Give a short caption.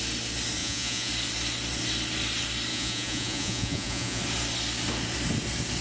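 Arc welding on a steel ship hull: a steady crackling hiss, over a low hum from an engine running nearby that pulses evenly.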